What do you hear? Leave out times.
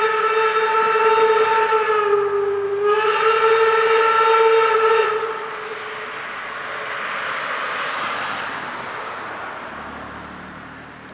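Steam locomotive whistle sounding two long blasts.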